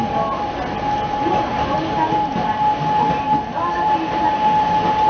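Toden Arakawa Line tram running along its track, heard from inside the driver's cab: a steady rumble of wheels and running gear under a steady high whine, with a few light clicks.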